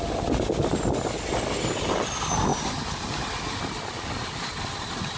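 Mercedes-Benz Citan Tourer driving slowly along a dirt track, heard with the microphone held out of the window: a steady low rumble of tyres and engine, with a few thumps about half a second in.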